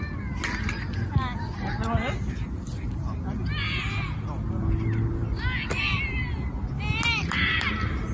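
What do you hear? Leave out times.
A volleyball being struck by players' hands and arms.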